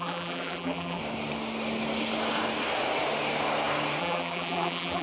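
Steady hum of a self-service car wash's high-pressure pump, with the hiss of a spray lance washing a car in a neighbouring bay.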